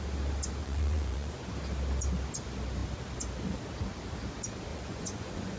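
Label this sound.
finch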